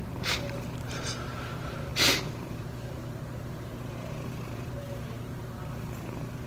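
A man crying: a short sobbing whimper that falls in pitch at the start, then two sharp sniffs through the nose, about a second and nearly two and a half seconds in, over a steady low hum.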